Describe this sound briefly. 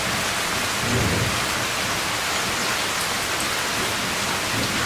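Steady rain falling, a constant hiss, with rolls of thunder rumbling low.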